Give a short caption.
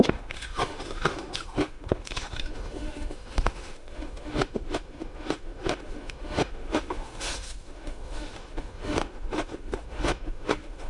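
Close-miked crunching and chewing of frozen passion-fruit ice: rapid sharp cracking bites, one after another, with a metal spoon scraping through shaved ice.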